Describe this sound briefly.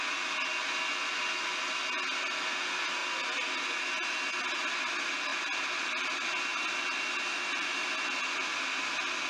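Electric food processor motor running steadily with a high whine, chopping cooked chicken.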